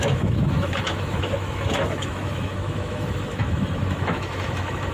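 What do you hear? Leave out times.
JCB 3DX backhoe loader's diesel engine running steadily while the backhoe digs, with about five sharp metal clanks from the bucket and arm.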